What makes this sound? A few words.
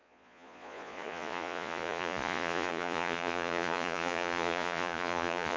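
stream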